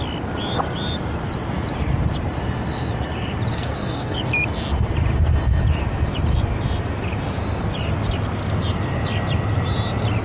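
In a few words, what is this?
RC airplane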